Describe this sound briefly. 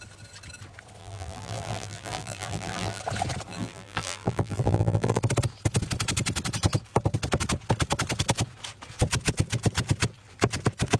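A whisk clicks and scrapes against a glass bowl as batter is beaten, with some ringing from the glass.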